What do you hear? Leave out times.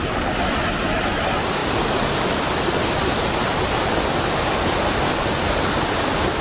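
Rushing water of a small woodland waterfall cascading over rocks.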